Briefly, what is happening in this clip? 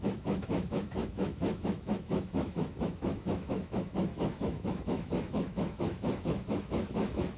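Steam locomotive working along at speed, its exhaust beating in a rapid, even rhythm, heard from a carriage window just behind the engine.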